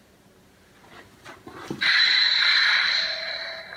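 Hasbro Black Series Kylo Ren Force FX toy lightsaber's ignition sound from its built-in speaker: after a few faint clicks, a sudden loud crackling rush with a thin high tone through it starts about halfway in and eases off over the last two seconds.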